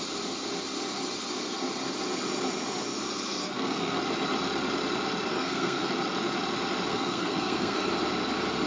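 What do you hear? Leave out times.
Belt grinder running, with a red micarta knife handle pressed against the abrasive belt and ground: a steady grinding hiss that changes abruptly several times.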